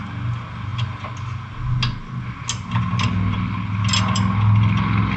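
Hand wrench working the nut on a Jeep sway bar link: a handful of separate light metallic clicks and ticks, over a steady low hum.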